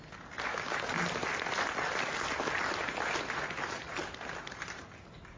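An audience applauding in a hall. The clapping builds about half a second in and dies away near the end.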